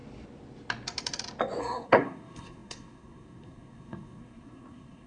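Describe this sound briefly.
Glass laboratory flasks clinking and knocking against each other and the bench, with buffer solution poured into a glass Erlenmeyer flask.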